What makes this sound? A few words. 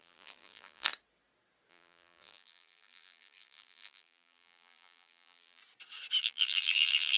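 file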